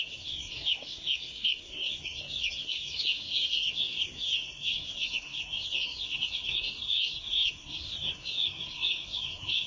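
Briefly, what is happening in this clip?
A large flock of young broiler chicks peeping nonstop, a dense chorus of short, high cheeps.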